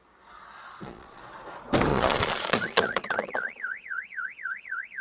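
Cars colliding: a loud crunching impact with clatter about one and a half seconds in. About a second later a car alarm starts a fast rising-and-falling warble, about four sweeps a second.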